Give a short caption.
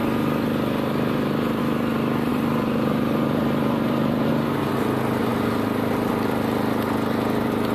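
Honda GX390 single-cylinder petrol engine of a BCS 740 two-wheel tractor running steadily while driving a flail mower. The engine note shifts a few times.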